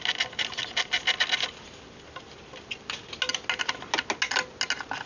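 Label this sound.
ratchet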